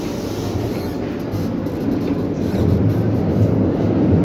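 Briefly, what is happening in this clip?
Metro train heard from inside the carriage.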